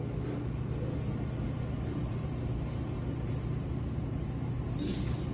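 A steady low rumble of background room noise, with a brief rustle about four and a half seconds in.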